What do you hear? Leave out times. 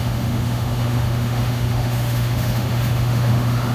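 LiftMaster H-model 3/4 hp commercial door operator running steadily with a low hum as it raises a sectional steel overhead door, with a few faint knocks from the moving door.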